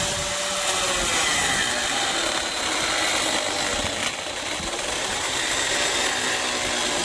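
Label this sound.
angle grinder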